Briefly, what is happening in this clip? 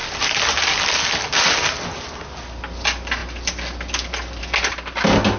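Plastic grocery packaging rustling and crinkling as items are unpacked from a cardboard box.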